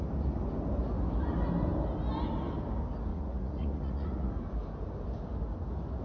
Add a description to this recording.
Low planes pass by so regularly that they mark the time. The next arrives in five minutes. In June 2012 Tegel airport is to close and planes will no longer fly here. Will the people be disturbed by their absence?